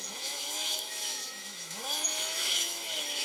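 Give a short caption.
Heavy diesel machinery at work: a Kawasaki 90ZV wheel loader and a grab crane handling sand, their engine pitch rising and falling again and again as they rev.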